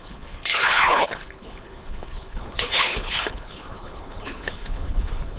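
A slotted metal skimmer stirring and scraping lamb and vegetables in a hot cast-iron kazan, with the food sizzling. Two strong stirring strokes come about half a second in and about two and a half seconds in, with lighter scrapes between them.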